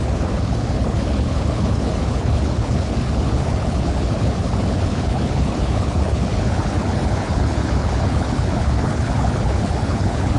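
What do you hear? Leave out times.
Muddy floodwater spilling over a concrete weir and rushing through rocky rapids: a steady, loud roar of water.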